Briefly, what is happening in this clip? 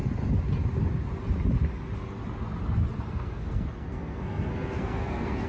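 Wind buffeting a handheld camera's microphone outdoors, an irregular low rumble that rises and falls in gusts.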